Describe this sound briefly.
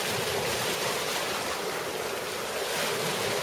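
Waves washing in.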